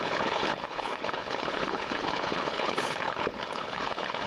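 Brush and cedar-tree fire crackling and popping densely as the trees catch and burn.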